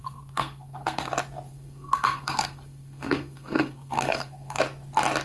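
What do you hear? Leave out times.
Biting into and chewing pieces of dry white chalk close to the microphone.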